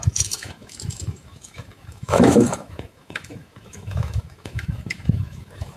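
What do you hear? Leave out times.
Handline being hauled in hand over hand, with irregular rustles and soft knocks of line and hands at the boat's side while a fish pulls hard on the line.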